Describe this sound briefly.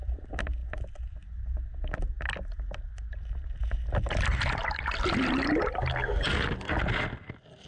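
Water heard through a submerged action camera.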